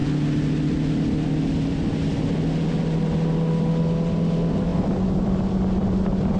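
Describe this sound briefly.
Outboard motor running steadily at cruising speed, with water rushing along the hull and wind buffeting the microphone.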